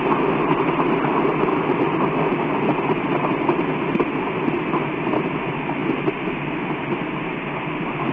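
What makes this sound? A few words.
volcano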